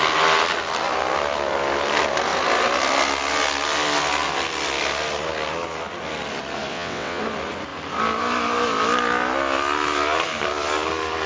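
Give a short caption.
Several 500 cc kart cross buggies racing on a dirt track, their engines revving and overlapping, pitch rising and falling as each accelerates and lifts off.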